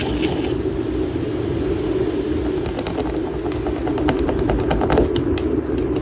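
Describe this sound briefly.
A wire brush scrubbing a freshly fired fine silver piece on a steel bench block, a steady scratchy brushing that strips off the white binder layer.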